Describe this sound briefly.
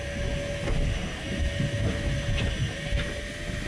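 Wind buffeting the microphone over a low rumble.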